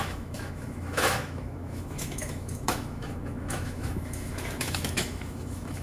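Scattered light clicks and knocks of gloved hands handling a foot and a plastic spray bottle, a few separate taps over a couple of seconds each, over a steady low hum.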